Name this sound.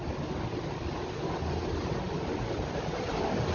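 ocean waves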